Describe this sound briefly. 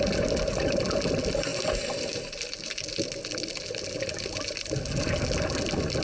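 Scuba diver's regulator breathing heard underwater.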